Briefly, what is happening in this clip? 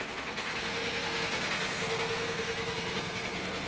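A fishing boat's engine running steadily: an unchanging drone with a constant hum.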